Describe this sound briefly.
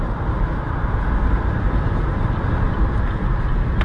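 Steady road and wind noise from a vehicle travelling at highway speed, recorded by its dash cam.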